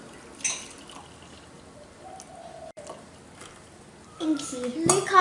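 Light clink of a stainless steel milk jug against a ceramic mug about a second in, with faint kitchen knocks, while milk is poured into the mugs; a child's voice comes in near the end.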